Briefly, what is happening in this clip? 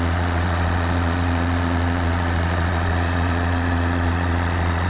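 Mack C-125 fire pumper's diesel engine running steadily under load, driving the pump while drafting, mixed with the rushing hiss of water shooting from the deck gun and hose stream.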